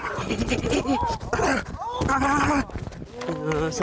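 Several men's voices calling out and talking, with a few drawn-out vocal sounds that rise and fall in pitch.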